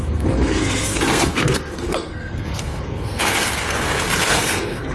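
Tissue paper rustling and crinkling as hands move it about inside a packed cardboard box, with a few light knocks in the first half. The loudest crinkling comes in the second half.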